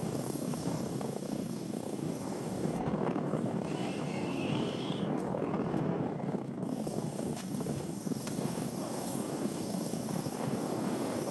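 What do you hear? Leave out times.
Steady running noise of a gillnet fishing boat's engine.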